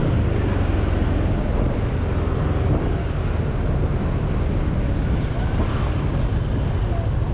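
A motorcycle engine running steadily at low road speed, with road and wind noise and the hum of surrounding street traffic.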